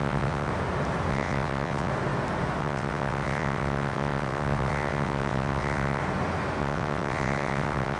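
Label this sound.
background noise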